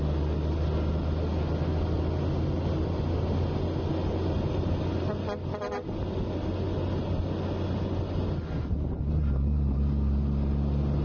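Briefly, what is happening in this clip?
Kenworth T800 tractor's diesel engine and exhaust stacks running steadily as the truck drives.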